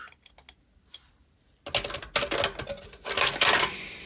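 Light clicks and taps of small metal tool parts being handled, a string of them starting about two seconds in, as a driver bit is changed in a bit driver.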